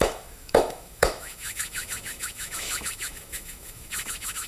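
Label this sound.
clicks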